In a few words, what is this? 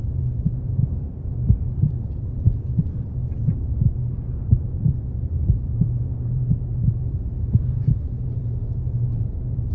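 hum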